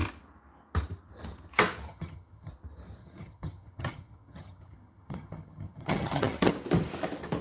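Plastic water-container drawer of an Indesit condenser tumble dryer being handled: a series of sharp knocks and clicks, then a plastic scrape lasting about two seconds near the end as the container slides out.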